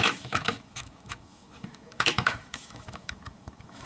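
Lego plastic parts of a brick-built truck clicking and clattering as they are handled. There is a flurry of quick clicks at the start and another a little after two seconds in, with a few scattered clicks between.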